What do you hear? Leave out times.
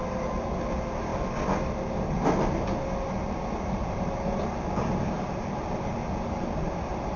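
Cabin noise of a Comeng electric suburban train running along the line: a steady low rumble of wheels on rail with a faint steady whine.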